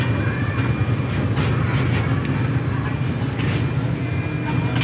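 Steady low rumble of a parked intercity bus idling with its air conditioning running, heard from inside the passenger cabin.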